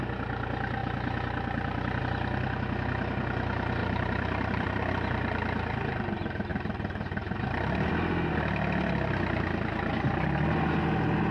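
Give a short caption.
Deutz-Fahr Agrolux 50 tractor's diesel engine running steadily under load while dragging a rear blade through dry soil.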